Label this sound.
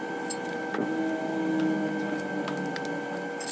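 power tool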